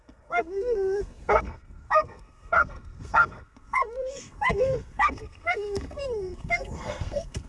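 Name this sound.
dog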